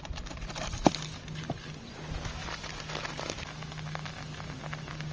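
Cola fizzing and foaming up inside a large plastic can as baking soda is tipped in: a crackling hiss of many small popping bubbles. Paper sachets rustle as the powder is poured, and there is a sharp click about half a second in.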